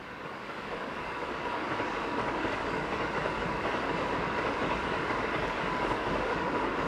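Loud, steady roar of a large vehicle that swells over about the first two seconds and then holds, with a faint high whine running through it.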